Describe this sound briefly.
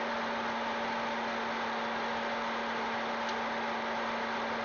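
Hot-air popcorn popper's fan blowing steadily as it roasts coffee beans.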